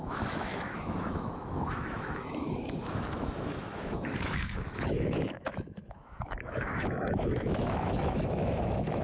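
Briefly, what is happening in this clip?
Whitewater rushing and crashing around a kayak, heard through a boat- or body-mounted action camera, with splashes hitting the microphone.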